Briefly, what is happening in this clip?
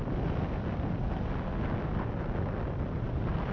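Wind buffeting the microphone of a chest-mounted camera on a road bike moving at speed: a loud, steady rumbling rush with no breaks.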